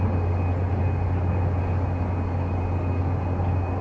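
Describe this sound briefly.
A steady low hum, even in pitch and level throughout, over a faint wash of background noise.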